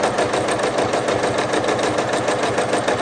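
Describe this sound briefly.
Domestic sewing machine free-motion quilting: the needle stitching continuously at a fast, even rate, starting at once and keeping a steady speed.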